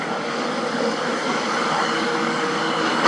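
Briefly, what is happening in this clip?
Kobelco SK200 hydraulic excavator's diesel engine running steadily while it digs.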